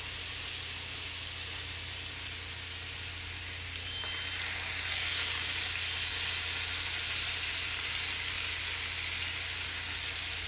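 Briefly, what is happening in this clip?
Salmon fillets sizzling in a hot grill pan.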